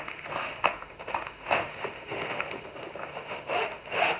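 White plastic packaging around a rolled diamond-painting canvas rustling and crinkling as it is handled and opened, with a few louder short rips, one just under two seconds in and two near the end.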